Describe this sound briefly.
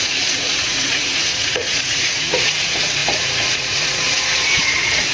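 Minced pork sizzling in hot oil with fried shallots and garlic in a nonstick frying pan, stirred and broken up with a wooden spatula that knocks and scrapes against the pan.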